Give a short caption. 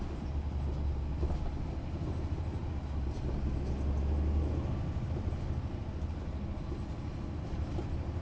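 Caterpillar C13 ACERT diesel engine of a NABI 416.15 transit bus, heard from the rear seats, running with a steady drone.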